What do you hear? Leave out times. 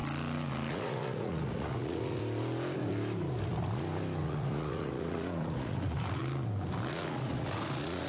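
Rock bouncer's engine revving hard, its pitch rising and falling with rapid throttle blips.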